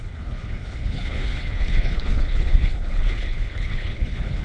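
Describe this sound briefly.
Wind buffeting a helmet-mounted camera's microphone over the rumble and rattle of a mountain bike descending a dirt trail at speed, surging and easing with the rider's speed.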